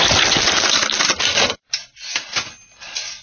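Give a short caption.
Manual typewriter keys clacking in quick, irregular strokes.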